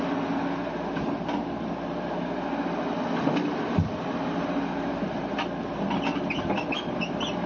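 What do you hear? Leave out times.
Caterpillar 306 mini excavator working.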